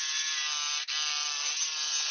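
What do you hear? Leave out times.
Cordless 20-volt jigsaw cutting plywood.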